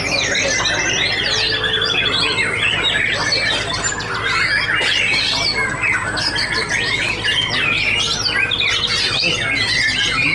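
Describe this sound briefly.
White-rumped shama singing in its cage amid a dense chorus of many other caged songbirds singing at once, a busy unbroken tangle of quick chirps, trills and whistled glides.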